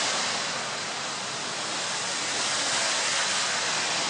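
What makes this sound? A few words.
ocean waves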